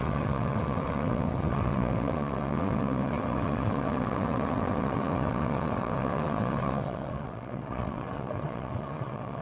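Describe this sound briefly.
Cummins 8.3-litre six-cylinder turbo diesel in a 1995 Ford L8000 dump truck, running.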